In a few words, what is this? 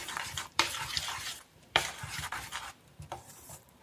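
spoon stirring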